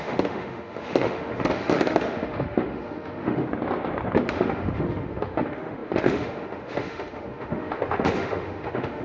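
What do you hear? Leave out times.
New Year's Eve fireworks going off all around: a dense, continuous crackle of firecrackers and bangs.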